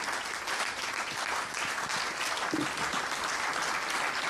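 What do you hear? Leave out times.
Audience applauding.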